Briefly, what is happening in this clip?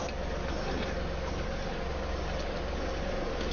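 Compact tractor diesel engine running steadily under load as its rear backhoe digs through compacted clay, with a few brief louder knocks from the bucket working.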